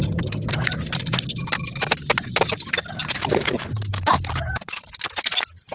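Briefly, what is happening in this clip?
Metal hand tools clicking and clinking against a Yamaha Vega ZR's engine parts during disassembly: an irregular scatter of sharp taps.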